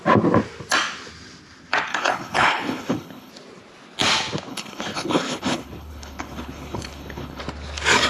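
Sharp knocks, clicks and scraping of a screwdriver and hands working against a motorcycle's plastic rear fender while its bolts are undone; the loudest knocks come at about half a second, one second, a second and a half, and just before four seconds in.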